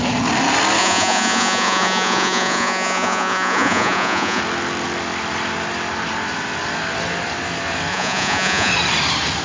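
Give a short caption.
Two Ford pickup V8s, one supercharged and one a 5.0 with nitrous, running hard with tyres spinning in a burnout, the engine note rising and falling over and over.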